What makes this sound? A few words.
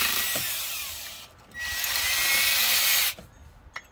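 drill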